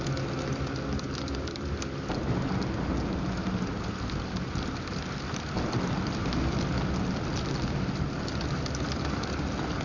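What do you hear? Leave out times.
Heavy rain pelting a car's windshield and roof, heard from inside the cabin as a loud, steady patter of countless drops over the low drone of the car.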